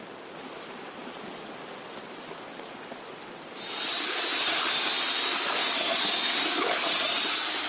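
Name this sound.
pouring water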